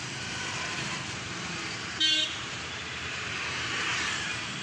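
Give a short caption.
Street traffic at a city junction.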